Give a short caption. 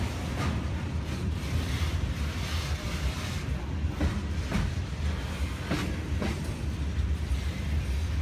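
Freight cars of a CSX mixed freight train rolling past: a steady low rumble of wheels on rail, with scattered clacks as the wheels pass over rail joints.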